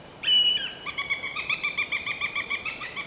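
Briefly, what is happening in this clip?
Northern goshawk calls at the nest.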